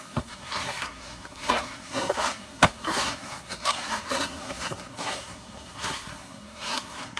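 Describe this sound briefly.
Young cassava leaves being rubbed and kneaded by hand with a little salt against a wet plastic basin to soften them.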